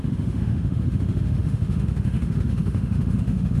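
ATV engine idling, a steady low rumble.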